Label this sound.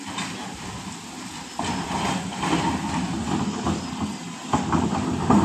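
engine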